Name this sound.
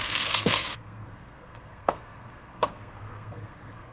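rustling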